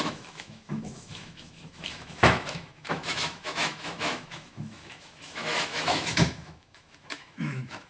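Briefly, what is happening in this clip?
Cardboard packaging being handled in a box: a cardboard packing insert and flaps scraping and rubbing against the carton, with scattered knocks and thumps.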